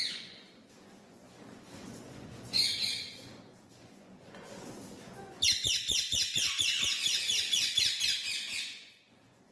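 Indian ringneck parakeets calling: a short squawk at the start and another about two and a half seconds in, then a loud, rapid run of repeated calls lasting about three seconds that fades out near the end.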